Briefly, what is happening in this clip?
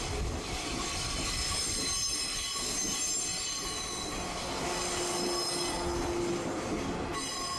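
JR East 189 series electric multiple unit running on the rails, its wheels squealing with high-pitched squeals that come and go over a steady running noise.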